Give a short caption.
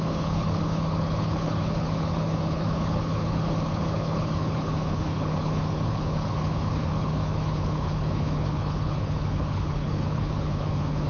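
Steady drone of a Cessna Turbo 182's turbocharged six-cylinder Lycoming engine and propeller heard inside the cabin in flight: an even low hum over constant noise, with no change in power.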